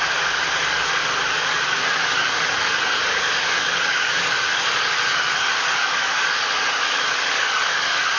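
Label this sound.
motorcycle engine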